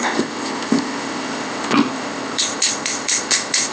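A knock, then a quick, even run of about nine light metal-on-metal clicks, roughly four a second, from a screwdriver and the small brass main jet being worked out of a golf-cart carburetor body.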